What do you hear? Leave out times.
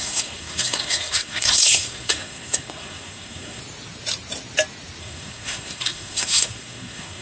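Dry sticks being handled and snapped by hand for a rocket stove: a series of separate sharp cracks and rustles.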